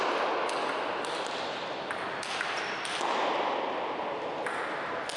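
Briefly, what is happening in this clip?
Table tennis rally: a celluloid ball clicking sharply off the rubber paddles and the table, a string of separate knocks, over a steady hall background of noise.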